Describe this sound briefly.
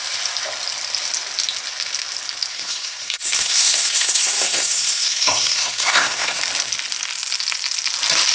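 Egg-and-Parmesan-coated chicken breasts sizzling in butter and olive oil in a cast-iron skillet, with clinks and scrapes of metal tongs and a slotted spatula turning and lifting them.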